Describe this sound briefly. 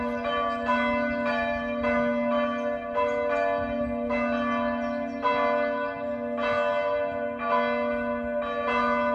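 Partial peal of the Maredsous Abbey church's swinging bronze bells, cast by Causard of Tellin.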